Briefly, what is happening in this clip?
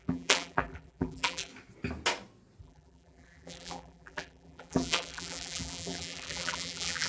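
Several sharp knocks of a wooden rolling pin and dough against a stone rolling board.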